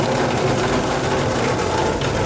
Nova Gorica, Slovenija - Žleb za Bevkovim trgom
The rain gutters furious vomit.